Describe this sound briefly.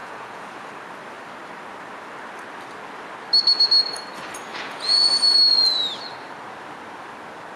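Gundog training whistle blown as commands to an Irish setter.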